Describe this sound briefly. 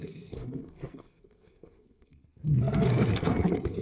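A diver's exhaled breath bubbling out underwater.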